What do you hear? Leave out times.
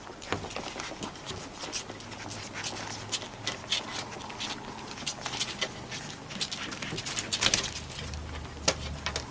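Young Bedlington whippet puppies nursing and wriggling against their mother in a whelping box.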